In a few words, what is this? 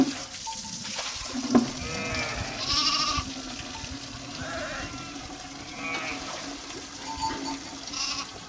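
sheep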